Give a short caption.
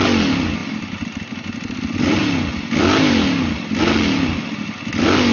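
Ducati 1098's L-twin engine through a MIVV Suono slip-on exhaust, idling and blipped over and over: more than a dozen quick revs that rise and fall back to idle, two of them held a little longer.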